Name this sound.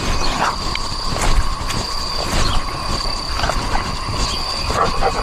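dog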